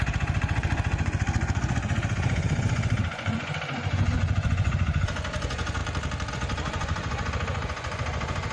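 Greenland Big Bull three-wheeled mini tractor's engine running with a fast, even firing beat while it pulls a rear-mounted cultivator through the soil. The sound dips briefly about three and a half seconds in.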